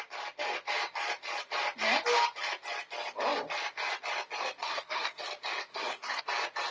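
SB-11 spirit box sweeping through radio stations: a rapid, even chop of static bursts, about five a second, with brief snatches of radio voices cutting through.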